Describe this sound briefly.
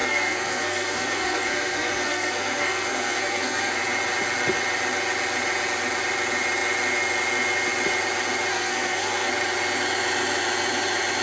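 KitchenAid stand mixer motor running steadily, beating cake batter as flour is added.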